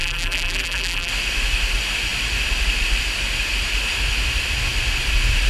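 Fast river water rushing steadily over rocks, with an uneven low rumble underneath.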